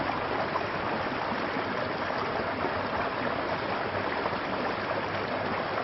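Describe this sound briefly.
Waterfall's falling water making a steady, even rushing sound.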